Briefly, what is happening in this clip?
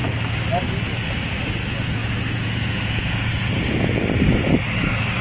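Mobile crane's diesel engine running steadily through a tank lift.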